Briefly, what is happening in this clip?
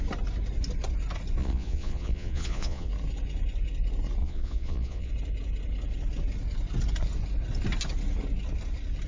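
Toyota FJ62 Land Cruiser's 3F-E straight-six running steadily at low speed, heard from inside the cab as it creeps down a steep rocky dirt trail. Irregular clicks, knocks and rattles from the body come through as it goes over the bumps.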